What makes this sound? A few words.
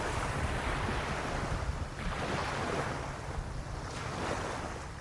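waves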